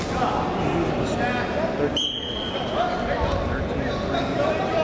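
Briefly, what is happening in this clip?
Spectators' and coaches' voices echoing in a large gym.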